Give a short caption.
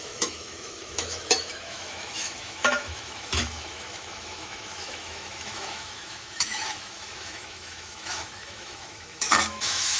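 Steel spatula stirring and scraping boiled chana dal in a steel kadhai, with scattered clinks of metal on metal over a low sizzle.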